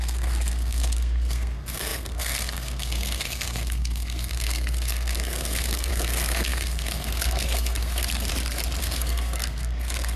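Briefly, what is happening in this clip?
McDonald's paper hamburger wrapper being unwrapped by hand.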